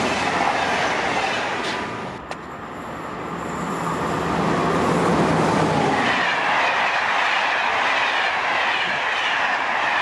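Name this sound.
passing train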